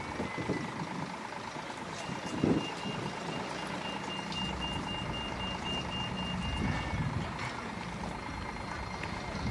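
A reversing alarm beeping in a quick, evenly spaced run for about five seconds, over a low rumble and wind buffeting the microphone.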